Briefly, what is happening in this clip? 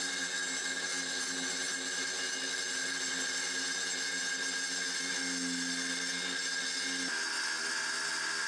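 Porter-Cable circular saw with a diamond blade running steadily as it cuts through a granite countertop slab, a continuous motor whine with a gritty hiss.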